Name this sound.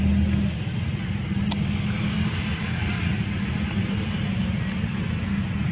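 vehicle engine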